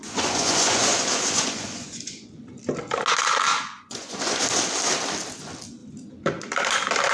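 Plastic packet of expanded clay pebbles being handled and opened, crinkling and rustling in four bursts, with the pebbles shifting inside.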